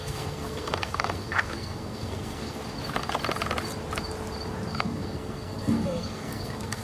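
An insect chirping in a high, evenly pulsing tone that carries on steadily, with a few faint clicks and rustles of movement on the grass.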